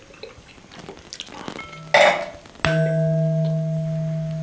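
A single sharp metallic strike, a little under three seconds in, that rings on as a low, bell-like tone of several pitches and fades slowly. A brief hiss comes just before it.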